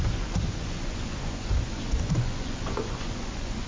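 A few faint, scattered keystrokes on a computer keyboard as a number is typed in.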